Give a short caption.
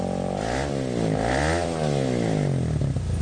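Suzuki Satria FU 150's single-cylinder four-stroke engine running through an aftermarket racing exhaust.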